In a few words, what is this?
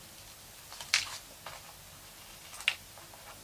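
scissors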